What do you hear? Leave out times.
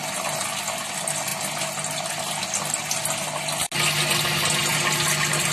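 Water pump in a turtle tank running, with steady flowing water and a low hum.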